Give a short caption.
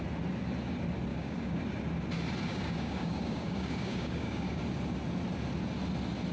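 Offshore well-test burner flaring the well's hydrocarbons, a rushing, gusting noise with wind buffeting the microphone.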